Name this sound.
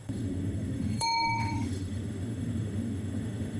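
ding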